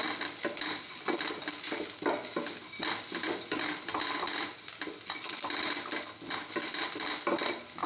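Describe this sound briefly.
Sliced onion and garlic sizzling in hot oil in a metal pan, with a spoon scraping and clicking against the pan as it is stirred.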